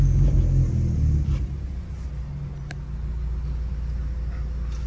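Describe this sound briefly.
9th-generation Honda Civic Si's 2.4-litre four-cylinder running through a full 3-inch downpipe and exhaust, heard from inside the cabin. The revs rise and fall in about five long, loud surges with lower idling between them.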